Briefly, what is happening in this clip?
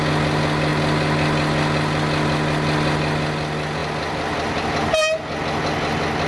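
Diesel railway engine idling steadily, with a constant low hum.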